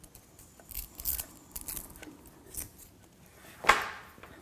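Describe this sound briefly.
Handling noise of an XLR microphone cable and its connectors: scattered rustles and light clicks.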